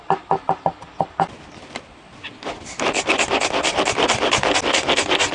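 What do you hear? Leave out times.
Kitchen knife chopping on a cutting board.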